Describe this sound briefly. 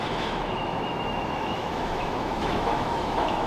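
Steady machinery noise of a dairy milking parlor as Holstein cows file into the stalls.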